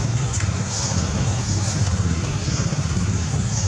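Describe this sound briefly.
Outdoor forest ambience.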